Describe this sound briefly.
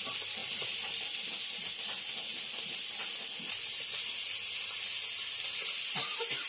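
Mudskippers frying in hot oil on a flat tawa griddle: a steady sizzle with scattered crackling pops as the fish spit in the oil.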